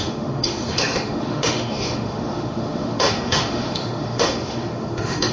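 Metal spoon clinking against a ceramic bowl while eating: about seven sharp, irregularly spaced taps.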